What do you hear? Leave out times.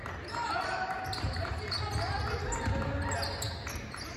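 Basketball being dribbled on a hardwood gym floor during a game, the bounces and indistinct player and spectator voices echoing in the gym.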